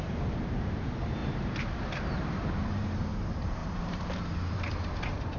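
City street traffic noise with a steady low rumble, picked up by a camera on a moving electric scooter's handlebars, with a few sharp clicks scattered through.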